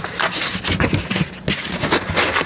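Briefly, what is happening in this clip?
A sheet of paper being handled and rustled close to the microphone.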